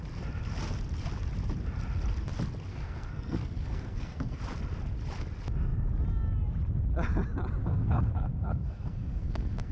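Wind buffeting the microphone of a camera mounted on a moving kayak, over water splashing and rushing along the hull.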